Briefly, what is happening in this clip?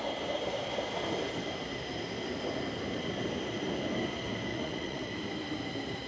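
Stockholm metro train pulling into the station platform.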